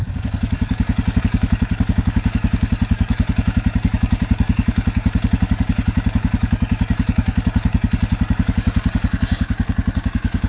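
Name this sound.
ATV engine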